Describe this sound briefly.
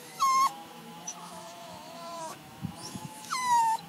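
Jack Russell terrier whining to be played with.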